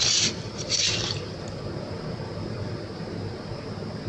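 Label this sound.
handling noise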